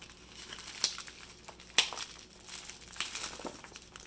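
Plastic packaging wrap crinkling and tearing as a package is unwrapped by hand, with two sharp crackles about one and two seconds in.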